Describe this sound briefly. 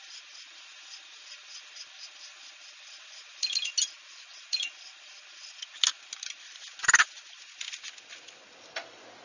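A pet brush drawn through a long-haired cat's fur in quick, repeated scratchy strokes.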